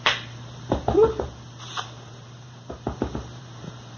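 A few soft ticks and rustles of handling, with one short pitched vocal sound about a second in.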